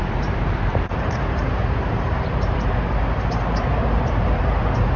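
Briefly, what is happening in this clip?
Steady outdoor background noise with a low rumble, over which short high chirps come and go throughout.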